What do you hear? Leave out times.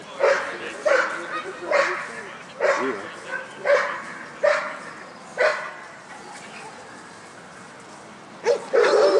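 A dog barking repeatedly.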